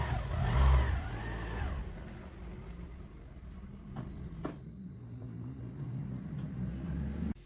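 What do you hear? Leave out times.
Small motor scooter engine running, its revs rising and falling.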